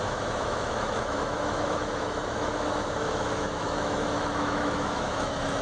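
Heavy engine running steadily at a low, even speed, from the vehicle moving the house.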